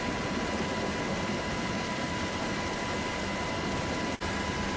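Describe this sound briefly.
Helicopter running, heard from inside the cabin.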